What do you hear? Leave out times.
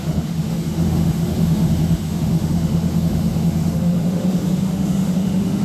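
Log truck's diesel engine running steadily, powering the hydraulic log loader as its grapple boom swings over the logs.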